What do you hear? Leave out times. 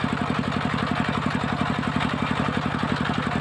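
Circular saw bench running steadily and ripping waru (sea hibiscus) timber into rafters and battens: the blade's cutting noise over the steady drone of the machine's drive. The cutting noise changes a few times as boards are fed through.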